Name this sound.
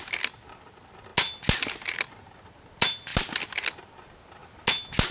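air rifle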